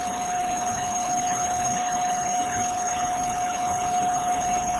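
Vacuum cleaner running steadily, a constant hum with a high whine, as its hose nozzle is drawn over a cat's fur.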